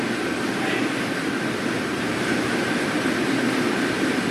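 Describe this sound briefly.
Steady factory machinery noise from a robotic palletizing line: an unbroken drone with a thin, steady high whine above it.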